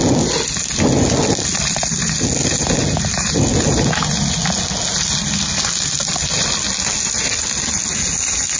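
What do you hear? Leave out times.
Beef steak sizzling on a thick iron griddle plate over a wood campfire, with garlic frying in oil in a small pan beside it. A steady sizzle with many fine crackles.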